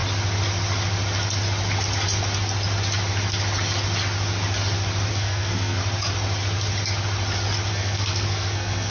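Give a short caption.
Spoons and fingers clinking and scraping on plates and bowls now and then during a meal, over a steady low hum.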